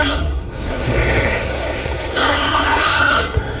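Hungry lambs bleating for their milk feed: one long bleat at the start and another about two and a half seconds in.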